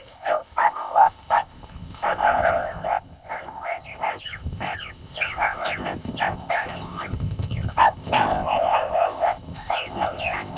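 German shorthaired pointer puppy yipping and whining in quick, repeated short cries while chasing and catching a quail.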